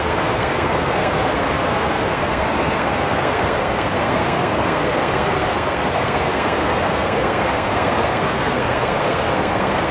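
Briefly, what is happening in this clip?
River rapids: water rushing over rocks and small cascades in a steady, unbroken white-water rush.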